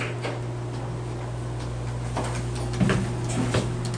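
Dover elevator single-slide car door moving, with light clicks and clunks from the door equipment in the second half, over a steady low electrical hum.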